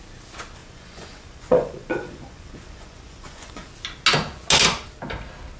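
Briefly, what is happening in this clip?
Five sharp clunks and knocks from handling the wood lathe's tailstock and live center as it is worked free of the spinning top's point. The first two come in quick succession, the first with a short ring.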